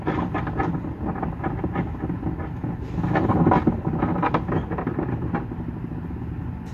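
Newly hatched quail chick scrabbling and pushing across the incubator's plastic floor, making two spells of quick scratchy clicks and rustles against a steady low hum.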